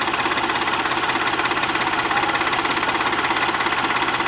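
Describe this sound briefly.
Sonalika DI 35 tractor's diesel engine running steadily under heavy load, hauling a fully loaded sand trailer up a bank hard enough to lift its front wheels.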